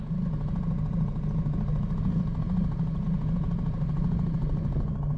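Small outboard motor running steadily at low speed, a constant drone with a fine even pulse, setting in about a third of half a second in.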